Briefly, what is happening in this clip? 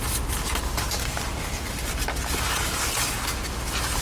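Paper pages of a thick, collaged junk journal being turned and leafed through by hand: soft paper rustling with a few sharp little flicks.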